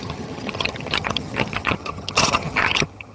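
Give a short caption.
Small metal parts clinking and rattling against each other in a plastic bin as gloved hands sift and scoop through them, in irregular runs of quick clatters and scrapes.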